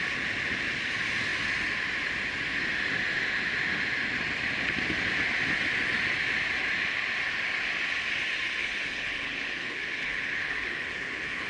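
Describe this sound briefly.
Steady rushing wind noise on a motorcycle rider's helmet camera while riding through traffic, with the bike and surrounding vehicles under it.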